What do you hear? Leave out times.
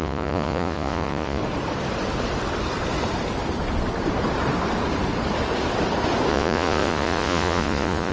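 Waves washing and breaking against a rock shore below, with wind buffeting the microphone: a steady, even wash of surf with a few brief louder surges and knocks.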